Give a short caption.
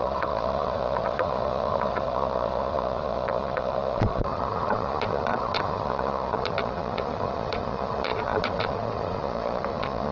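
A dive boat's engine running under way: a steady low hum with water rushing in the wake, and scattered sharp clicks and knocks.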